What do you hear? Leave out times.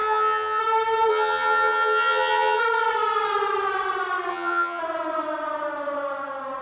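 A siren wailing.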